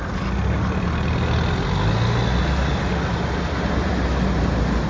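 Amphibious bus's engine running steadily as it drives through shallow river water, getting louder about a second in.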